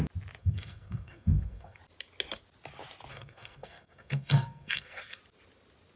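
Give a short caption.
Close-up handling of paper pieces on a journal page: soft paper rustling, a run of low thumps as pieces are pressed and rubbed down, and a few sharp taps.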